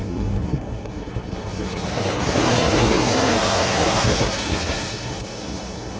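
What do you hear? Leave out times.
Small ocean waves breaking and washing up a sandy shore.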